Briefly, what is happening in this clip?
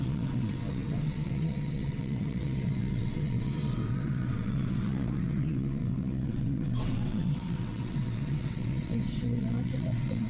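A steady low hum runs evenly throughout, with a few faint clicks over it.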